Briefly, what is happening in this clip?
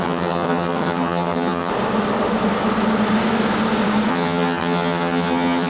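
NS class 1700 electric locomotive with its double-deck push-pull train, a steady hum over an even rumbling noise that holds without change.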